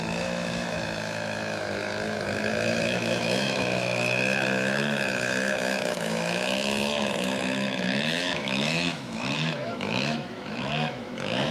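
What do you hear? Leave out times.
Large-scale radio-controlled Yak 55's 100cc two-stroke gas engine running through aerobatics, its pitch swinging up and down with the throttle and the passes.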